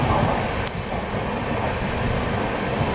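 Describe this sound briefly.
Indian Railways express train running on the track, heard from on board: a steady rumble with the rattle and clatter of wheels on the rails.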